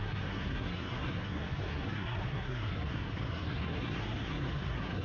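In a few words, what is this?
street traffic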